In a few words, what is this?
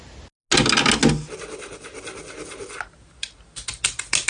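clicking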